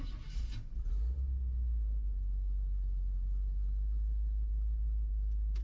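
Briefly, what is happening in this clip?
1983 Chevy C10 pickup's engine started on the key of a newly replaced ignition lock cylinder.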